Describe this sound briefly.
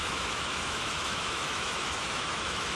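VK-1 turbojet engine of a TMS-65 decontamination truck running steadily, its exhaust blasting out a dense white cloud of vapour: a loud, even rushing noise that holds without change.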